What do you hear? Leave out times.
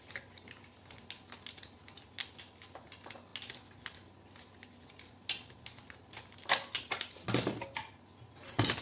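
A cylindrical commercial spotlight fixture being taken apart with a screwdriver: scattered clicks, clinks and knocks of the tool and the fixture's metal and plastic parts.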